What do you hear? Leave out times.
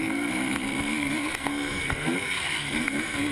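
A KTM motocross bike's engine under hard riding, revving up and dropping off again and again as the throttle is opened and closed.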